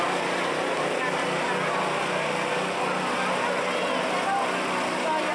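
Steady hum of a small engine running, under the murmur of a crowd's voices, with a few clearer voices near the end.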